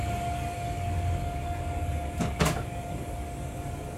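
Inside a locomotive cab: a steady mechanical hum and rumble, with a thin steady tone that fades out about half a second in. Two sharp clicks come close together about two seconds in, like a latch or switch being worked.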